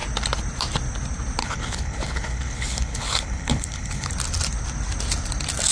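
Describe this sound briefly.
A cardboard wallet box being opened and its packaging handled.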